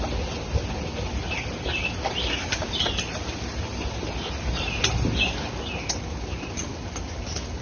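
Light rain: a faint steady patter with irregular sharp drip ticks, one to two a second, and no thunder.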